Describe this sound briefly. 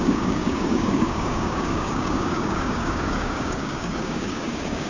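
Howling wind.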